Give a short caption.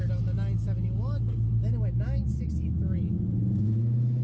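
Coyote 5.0 V8 of a 1979 Ford Fairmont heard from inside the cabin while driving.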